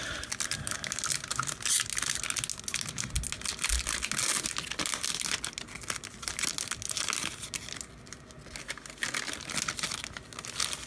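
A sealed wrapper pack holding a returned graded card being ripped open and crinkled by hand: an irregular run of tearing and crackling, busiest in the middle and thinning out near the end.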